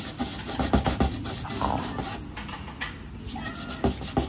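Cloth rubbed in short, uneven strokes over car paint, wiping off superglue softened with WD-40.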